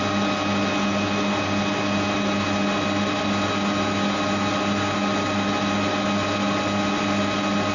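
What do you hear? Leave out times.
AdjustMate 100R peristaltic tubing pump running steadily, its small motor and rollers giving a constant hum as it pumps liquid through the tubing.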